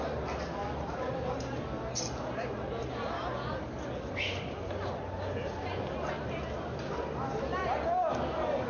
berlin, skalitzer straße: 1st may soundwalk (4) - the city, the country & me: 1st may soundwalk (4)
1st may soundwalk with udo noll
the city, the country & me: may 1, 2011
Berlin, Germany